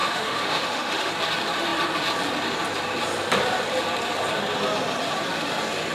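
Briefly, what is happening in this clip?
Roulette ball rolling around the track of a spinning roulette wheel, a steady whirring run.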